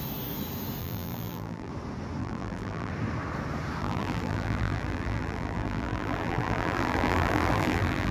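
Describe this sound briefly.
Road traffic.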